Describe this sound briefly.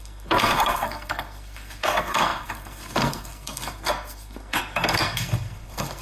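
Irregular clinks and knocks of hand tools and metal parts being handled on a workbench, coming in scattered clusters with short pauses between them.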